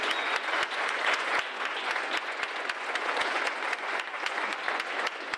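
Audience applauding, a dense steady patter of many hands with sharp individual claps standing out close by.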